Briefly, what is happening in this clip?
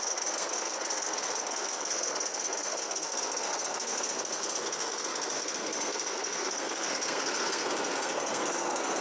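A large-scale garden model train running along its track: a steady rattle of many coach wheels on the rails.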